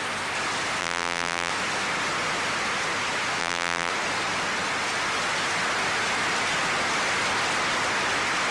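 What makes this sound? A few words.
applause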